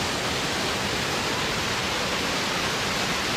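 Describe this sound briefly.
Small waterfall tumbling over rocks and fallen logs: a steady, even rush of water.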